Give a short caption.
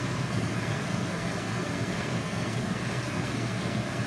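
Steady sizzle of chicken and onions stir-frying in a wok, stirred with a wooden spatula, over a steady low hum.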